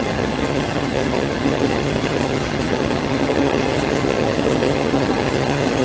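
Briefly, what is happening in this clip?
Passenger train of 25T coaches passing: steady rolling noise of steel wheels on the rails, without let-up.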